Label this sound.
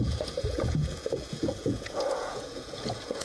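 water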